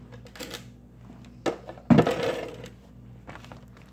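Cleaned blue crab shells clattering against each other and a plastic freezer bag as they are handled and packed, with bag rustling; a few short clatters, the loudest about two seconds in.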